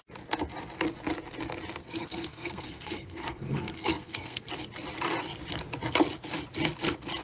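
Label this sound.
lemon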